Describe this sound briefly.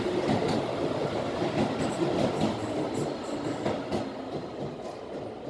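Keio electric commuter train running along the platform, its wheels clattering over the rail joints.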